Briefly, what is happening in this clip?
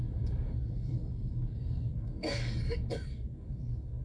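Passenger train running, a steady low rumble heard inside the carriage.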